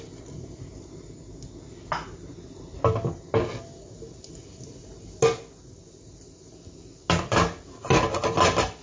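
Irregular sharp clinks and knocks against a non-stick pan, a quick cluster of them about seven and a half to eight and a half seconds in, while cumin seeds temper in hot oil.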